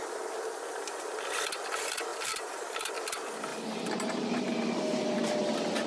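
Light metallic clicks and clinks, about six in the first half, as handlebar parts and tools are handled while the handlebars are fitted to a small quad; from about three and a half seconds in, a faint steady hum.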